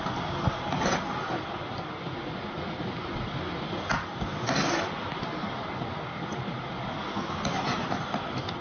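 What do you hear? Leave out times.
Metal spoon clinking and scraping against a ceramic plate as soup is spooned over meat: a scattered handful of short clicks over a steady background hiss.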